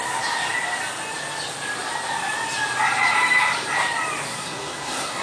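Rooster crowing, with its longest and loudest call about three seconds in.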